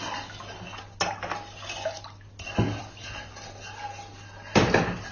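Stainless steel saucepan clattering as it is handled and set on a gas stove: a few separate metal clinks and knocks, the loudest near the end.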